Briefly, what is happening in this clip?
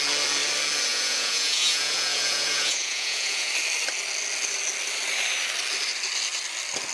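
Angle grinder cutting through 6 mm flat steel bar under heavy load: a loud, steady grinding whine with a few short breaks in the cut.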